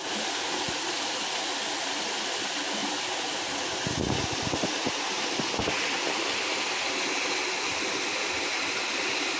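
Small garden waterfall splashing into a pond, a steady continuous rush of water. A few soft low thumps sound about four to six seconds in.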